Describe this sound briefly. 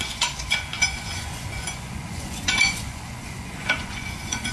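Light metal clinks of a wrench and bolts against a steel flywheel as a clutch bolt is fitted by hand to lock the flywheel: a few separate sharp clicks.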